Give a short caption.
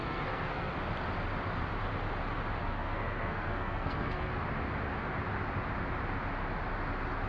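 Steady street traffic noise from cars and city buses running and passing at an intersection.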